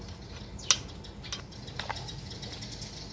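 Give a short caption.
Scattered light clicks and knocks from handling.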